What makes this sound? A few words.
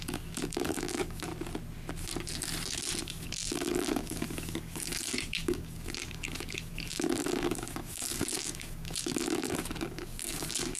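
dice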